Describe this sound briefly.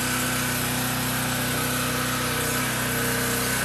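Predator 4000 portable generator's 212 cc engine running steadily, freshly started, with a chugging 'choo-choo' beat in it.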